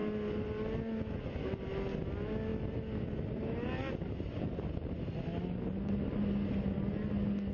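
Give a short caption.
Ski-Doo XP snowmobile's 600 SDI two-stroke twin engine running under way.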